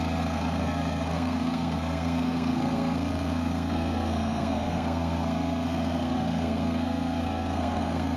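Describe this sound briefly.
Toro Dingo compact utility loader's engine running steadily, driving a Harley power rake attachment whose rotor churns through loose gravel.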